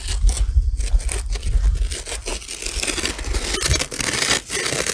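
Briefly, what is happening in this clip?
Concrete mix being stirred by hand with water: irregular gritty scraping and crunching.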